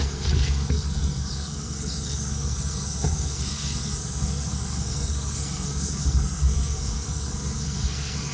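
Insects chirring steadily in a high register over a steady low rumble, with a few faint clicks.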